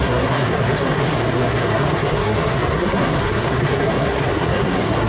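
Battered chicken pieces deep-frying in hot oil at about 400°F for their second fry: a steady, even sizzle and bubbling, the stage that drives the last moisture out of the coating to crisp it. Under it runs the steady rush of the range hood fan.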